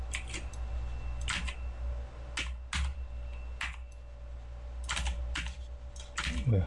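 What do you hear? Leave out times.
Computer keyboard clicking.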